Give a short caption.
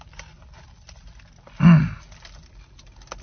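A person eating a bite of a steak and cheese sub: chewing.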